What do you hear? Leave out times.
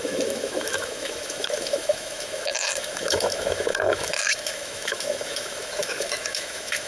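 Underwater sound through a speargun-mounted camera's housing.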